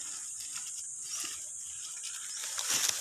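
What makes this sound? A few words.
dry leaves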